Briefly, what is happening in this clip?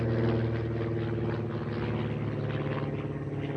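An SBB RABe 521 (Stadler FLIRT) electric multiple unit runs over a level crossing.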